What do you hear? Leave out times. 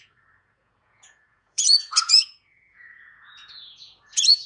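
Crimson sunbird calling.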